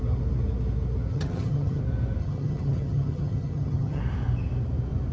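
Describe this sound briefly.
Hermetic compressor of a refrigerated deli display case running with a steady low hum, working against high head pressure. A few light clicks and taps come over the top.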